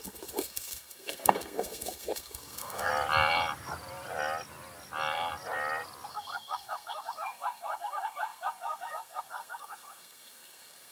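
Cape buffalo grazing: short crunching clicks of grass being cropped, then a few drawn-out lowing calls from the herd. After that, a rapid trill of short rising chirps, about seven a second, which stops about a second before the end.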